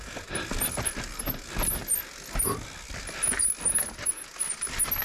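Mountain bike rolling slowly down rocky steps: irregular knocks as the tyres drop off and strike rocks, with the chain and bike parts rattling and clattering in between.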